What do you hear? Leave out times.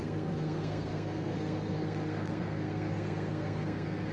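City bus engine idling while the bus stands still, a steady low hum heard from inside the cabin.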